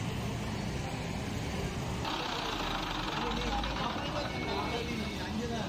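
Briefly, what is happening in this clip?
Diesel tractor engines idling with a steady low rumble.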